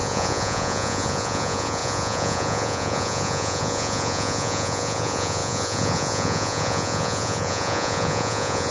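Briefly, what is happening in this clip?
Stihl electric pressure washer running steadily: a continuous motor-and-pump hum and whine, with the hiss of the water jet spraying the patio paving slabs.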